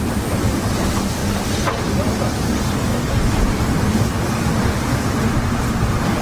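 DB class 23 steam locomotive 23 023 running at speed, heard from beside its cab: a steady, loud rush of locomotive running noise and air streaming past, with a single sharp click about two seconds in.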